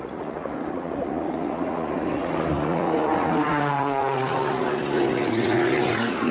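Pitts Special aerobatic biplane's piston engine and propeller at full power, growing louder, then its pitch falling steadily from about three seconds in as it pulls up into a vertical climb.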